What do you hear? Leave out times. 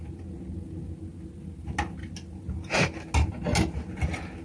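Scattered clicks, taps and rustles of hands working a juniper's trunk into a plastic pot and fixing it with wire.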